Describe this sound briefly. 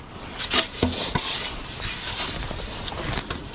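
Handling noise from a wooden swarm box being lifted and manoeuvred among tree branches.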